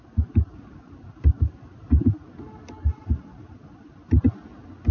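Computer keyboard being typed on: about a dozen faint, dull keystrokes at an irregular pace, often in pairs.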